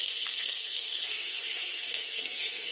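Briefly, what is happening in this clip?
Sliced onions and green chillies sizzling loudly as they drop into hot oil in a metal pot, with a steel ladle scraping and knocking against the pot as they are stirred.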